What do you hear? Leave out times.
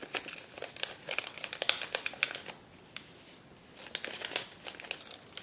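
Paper crinkling and rustling as hands fold and pinch a partly folded origami dolphin, in irregular bursts of crackles with short pauses between.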